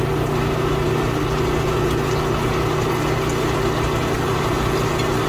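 A steady low machine hum made of several held tones over a faint even hiss, unchanging throughout.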